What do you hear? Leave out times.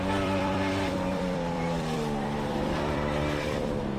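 Tomos A3 moped's small two-stroke single-cylinder engine running steadily at cruising speed.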